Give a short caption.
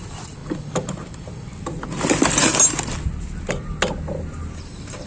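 Metal hand tools and loose engine parts clicking and clinking against the opened crankcase of a Hero Honda Passion Pro engine.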